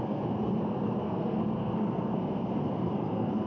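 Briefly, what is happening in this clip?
Steady road and engine noise of a car cruising at highway speed, heard from inside the cabin.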